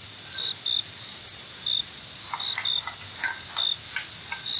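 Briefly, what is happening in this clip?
Scattered clicks and knocks of a wooden spoon stirring diced vegetables in a steel cooking pot. Under them runs a steady high-pitched whine with short chirps at fairly even spacing.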